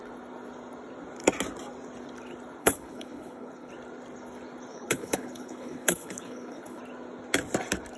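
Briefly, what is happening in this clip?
Metal spoon knocking and scraping against a stainless steel pan while chopped bottle gourd and pork are stirred.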